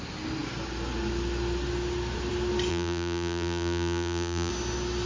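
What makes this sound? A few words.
blower motor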